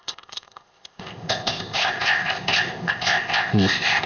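Granite mortar and pestle: a few quick pestle strikes pounding garlic, then after a short break a spoon scraping and clicking against the stone bowl as the crushed garlic is scooped out.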